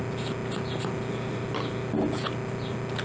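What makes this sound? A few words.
ink blending tool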